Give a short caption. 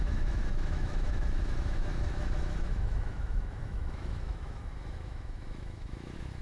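Motorcycle engine running under way, heard from the rider's handlebar-mounted phone with heavy wind rumble on the microphone.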